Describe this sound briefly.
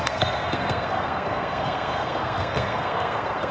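Indoor volleyball tournament hall din: a steady murmur of many voices, with scattered smacks and bounces of volleyballs from the surrounding courts.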